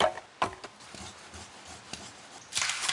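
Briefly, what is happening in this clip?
Dry dead branches snapping, with sticks and rocks knocked down while a stone fire pit is built and firewood gathered: many sharp cracks and knocks at irregular intervals, with a few stretches of scraping and rustling.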